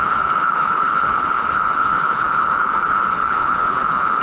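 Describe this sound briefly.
Chorus of Brood X periodical cicadas: a steady, unbroken high drone on one pitch.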